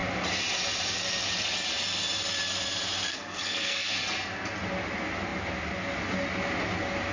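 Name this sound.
circular saw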